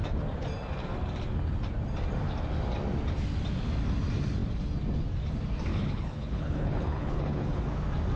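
Steady low rumble of heavy vehicle traffic.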